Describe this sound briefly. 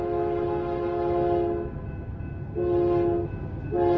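Union Pacific freight locomotive's air horn sounding the grade-crossing signal, long, long, short, long: the first blast faint and distant, the rest louder as it nears, and the last long blast dropping in pitch as the locomotive passes.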